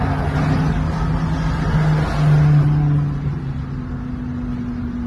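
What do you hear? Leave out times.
Car engines running on the road, heard from inside a moving car.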